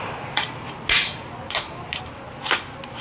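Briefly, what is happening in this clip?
Sharp clicks and knocks from a camera's standard plate being taken out of the Peak Design Travel Tripod's ball-head quick-release clamp and pushed back in from another direction.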